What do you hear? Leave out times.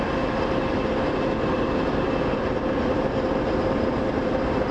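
Two-section 2TE25KM diesel locomotive running past at close range with its tank-car train.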